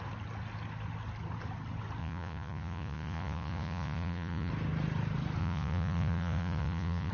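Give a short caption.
Muddy floodwater rushing and churning down a swollen stream, a steady broad rush.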